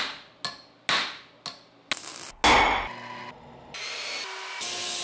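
A hand hammer strikes a steel anvil four times, about two blows a second, each ringing out. A heavier thud follows, the loudest sound, then an electric miter saw runs with a steady whir near the end.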